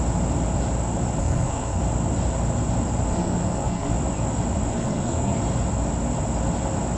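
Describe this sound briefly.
Steady, high-pitched chorus of insects that does not let up, over constant background noise.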